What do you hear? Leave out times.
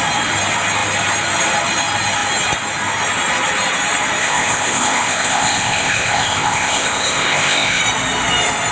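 Sawmill saw cutting lengthwise through a red meranti log: a loud, steady whining screech that carries on unbroken.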